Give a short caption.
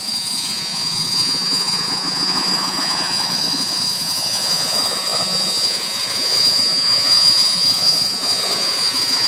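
Logo 800 electric radio-controlled helicopter flying 3D aerobatics: rotor-blade whoosh that swells and fades as it flips and passes, over a steady high whine.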